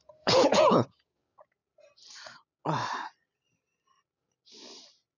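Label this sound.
human voice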